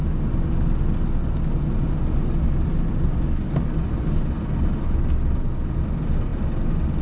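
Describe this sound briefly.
Tractor-trailer's diesel engine running steadily as the rig pulls into a parking space.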